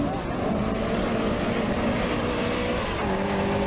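Rally car engines running at speed as the cars come up the road, a steady engine note that drifts slightly and shifts in pitch about three seconds in.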